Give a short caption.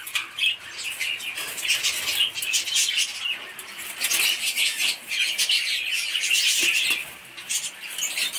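Flock of cockatiels and other small parrots in a breeding aviary chattering and calling, many at once.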